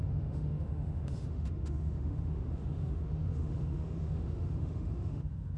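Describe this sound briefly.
Steady low road and engine rumble heard inside the cabin of a small car driving along the road.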